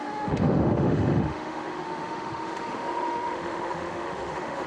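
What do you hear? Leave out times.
Sur-Ron X electric dirt bike's motor and freshly replaced drive chain whining under way, over a steady rush of noise.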